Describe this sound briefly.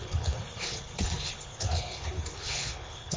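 Computer keyboard typing: irregular, quick keystrokes with a few louder taps.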